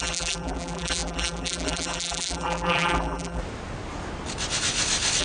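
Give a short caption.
Hand sanding along a mold line on a cast resin figure part: a steady, scratchy hiss of rapid back-and-forth strokes, stopping briefly several times and starting again.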